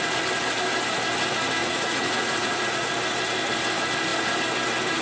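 Metal lathe running under power with the chuck spinning, taking a test cut on a part held in the chuck. A steady hum of motor and gearing with several steady tones over an even hiss, unchanging in level.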